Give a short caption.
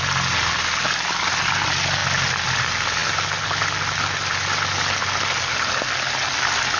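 Small river fish deep-frying in hot oil, a steady sizzle.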